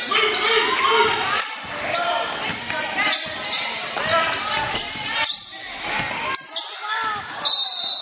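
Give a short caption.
Basketball game in a gym: a ball dribbling and bouncing on the hardwood floor amid spectators' and players' voices in an echoing hall.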